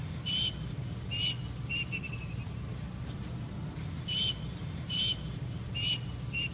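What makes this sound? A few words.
cuckoo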